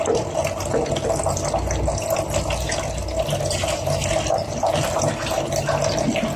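Milk pouring steadily from a mug into a plastic blender jar holding mango pieces, with small splashes and drips.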